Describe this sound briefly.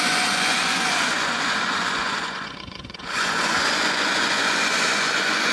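3D-printed radio-controlled model tank running over grass: a steady whir from its drive motors, gearing and tracks.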